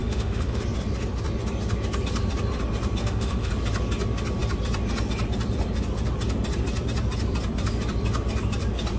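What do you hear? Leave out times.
Pepper mill being turned over the salad, a fast run of small grinding ticks, over a steady low hum.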